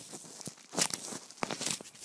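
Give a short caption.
Lavalier microphone handling noise.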